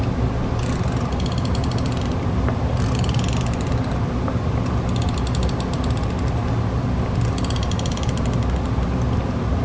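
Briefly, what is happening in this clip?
A Tombow Mono correction tape dispenser is drawn across paper in six short strokes.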